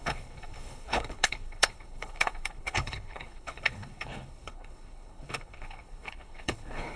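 Hard plastic parts of a JET CEDA foam-dart blaster clicking and knocking together irregularly as its shell is slid and pushed back over the internals during reassembly.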